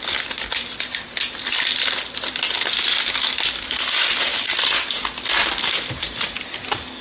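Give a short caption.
Foil trading-card pack being torn open by hand, its wrapper crinkling and crackling.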